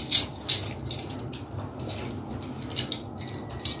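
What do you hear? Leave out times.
Light clicks, rattles and rustles of small hardware being handled, such as an electrical receptacle and hand tools.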